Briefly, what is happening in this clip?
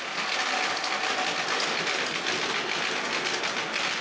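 Hornby O gauge clockwork No. 2 Special tank locomotive running on tinplate track, with its wound-up clockwork motor whirring and its metal wheels and train rattling over the rails in a continuous clatter.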